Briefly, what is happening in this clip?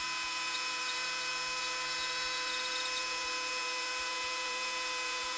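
Ryobi 18V ONE+ rotary tool station running through its flexible-shaft wand, a steady high-pitched motor whine as the bit cuts the visor opening out of a helmet shell.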